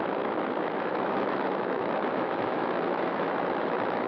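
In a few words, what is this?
RC airplane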